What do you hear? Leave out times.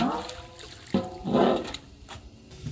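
Wet clothes being swished and worked by hand in a metal basin of water, with splashing and small slaps.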